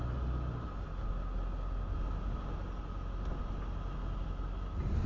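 Ford F-350 Super Duty dually pickup rolling slowly at about 13 mph, heard from the dashboard camera inside the cab: a steady low engine and road rumble with a faint steady whine over it.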